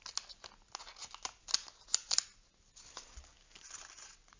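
Shiny plastic wrapper of a small blind-bag toy packet crinkled and pulled open by hand, with scattered sharp crackles, the loudest about two seconds in.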